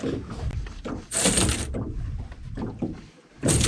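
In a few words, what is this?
boat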